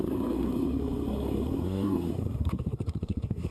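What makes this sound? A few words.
dirt bike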